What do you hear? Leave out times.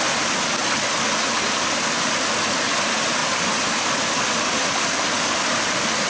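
Water rushing steadily over a rocky stream cascade and small waterfall.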